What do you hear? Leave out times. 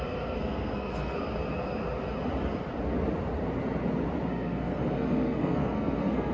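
Keisei 3100-series electric train running, heard from the front cab.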